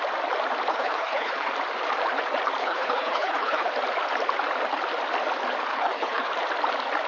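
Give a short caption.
Small rocky stream flowing and splashing over stones in little cascades, a steady rush of water that does not change.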